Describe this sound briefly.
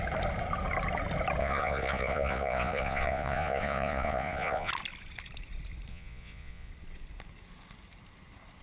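Water sloshing and gurgling around a camera held in the water, muffled as if through a waterproof housing.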